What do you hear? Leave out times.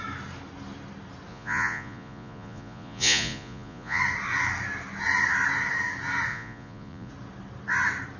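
Crows cawing: single caws and short runs of several in quick succession.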